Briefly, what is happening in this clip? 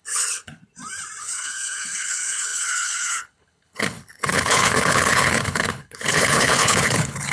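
A homemade remote-controlled snow-plow robot at work. Its drive motors whine in short spurts, and its plow blade scrapes and crunches through snow on pavement in loud stretches that start and stop abruptly.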